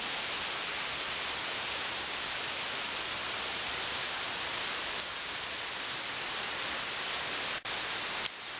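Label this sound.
waterfall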